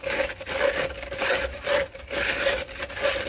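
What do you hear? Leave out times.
A stirring stick scraping and rubbing around the inside of a plastic cup as thick wet cement mix is stirred.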